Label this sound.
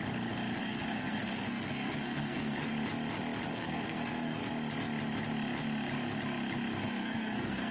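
motorcycle engine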